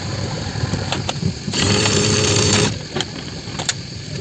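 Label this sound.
electric motor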